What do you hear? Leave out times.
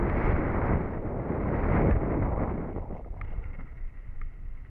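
Downhill mountain bike descending a loose gravel and rock trail, heard from a helmet-mounted camera: wind rushing over the microphone and tyres rattling over stone.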